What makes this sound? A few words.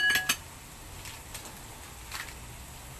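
wok stirring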